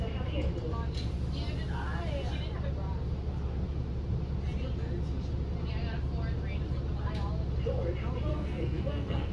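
Steady low hum of a 2019 New Flyer XD60 articulated diesel bus idling while stopped, heard from inside the cabin, with a voice speaking over it twice.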